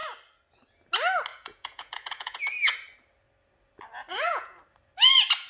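Indian ringneck parakeets calling: short squawks that rise and fall in pitch, with a quick run of clicking chatter in between. The loudest squawk comes near the end.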